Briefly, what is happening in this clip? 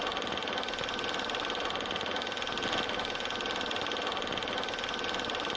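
Steady, unchanging mechanical-sounding drone with hiss and a faint high steady tone.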